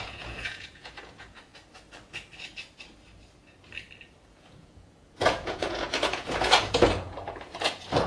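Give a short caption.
Cat rummaging on a pet cage's wooden slatted floor, the slats clicking and knocking as it paws and noses at them while searching for spilled food.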